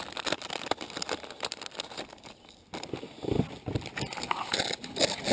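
Crinkling and crackling of a plastic soft-bait package being handled, followed by a few dull knocks as gear is rummaged in the kayak's side storage.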